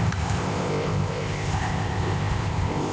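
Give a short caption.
Kenworth K100C cab-over truck's diesel engine heard from inside the cab, pulling away and driving on. Its pitch rises and drops in steps as it works up through the gears.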